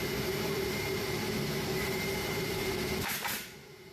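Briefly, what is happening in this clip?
Automatic wood pallet nailing machine working: a steady hum broken by a string of short hissing bursts and knocks as its nail guns fire.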